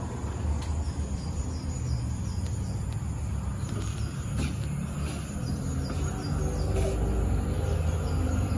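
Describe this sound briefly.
Outdoor ambience: insects chirring steadily at a high pitch, under a low rumble.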